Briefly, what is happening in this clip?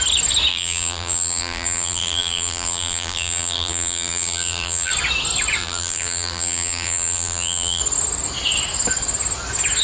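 Garden ambience: an insect, cricket-like, trilling in a steady high pulsing drone.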